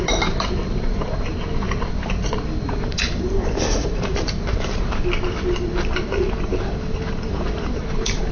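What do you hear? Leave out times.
Close-up eating: chewing and biting homemade meat cutlets, beetroot salad and black bread, with a metal fork clinking and scraping on a plate in scattered small clicks.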